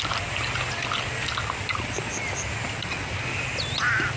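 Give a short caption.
Light scattered clicks of steamed snail shells and a toothpick as the meat is picked out of each shell, with soft chewing.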